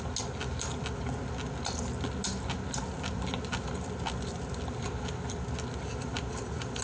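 Someone eating quietly, with a few sharp clicks of wooden chopsticks against a ceramic bowl. The sharpest clicks come about two seconds in and near the end.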